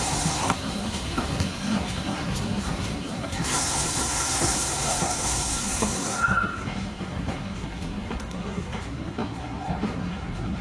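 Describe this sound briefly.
GWR 4575-class Small Prairie 2-6-2 tank locomotive 5526 and its coaches rolling slowly, with wheels clicking over the rail joints and a few brief squeals from the wheels.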